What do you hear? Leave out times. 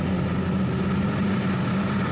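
New Holland D180 crawler dozer's diesel engine running steadily under load as it pushes soil with its blade, with the mechanical noise of the working machine over the hum.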